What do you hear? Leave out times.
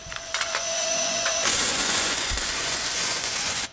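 MIG welding arc on steel tube, a steady hiss of the weld in two runs.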